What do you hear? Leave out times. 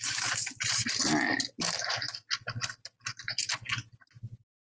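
Paper rustling and crinkling as sheets of rice paper and printed paper are picked up and shifted.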